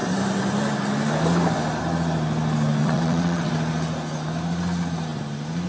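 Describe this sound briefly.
Mercedes-Benz G-Class SUV engine running at low, fairly steady revs as the vehicle crawls past on a rough track.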